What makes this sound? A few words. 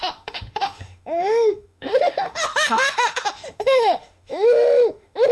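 baby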